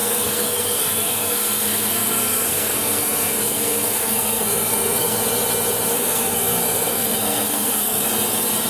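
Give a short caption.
Logosol B751 Pro band sawmill running steadily, its blade cutting lengthwise through a large spruce log.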